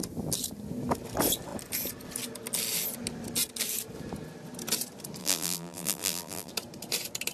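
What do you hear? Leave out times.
Cordless drill running in short spurts to back out the bolts holding a pot mould together, with metal bolts clicking and clinking as they come loose and drop onto the concrete ground.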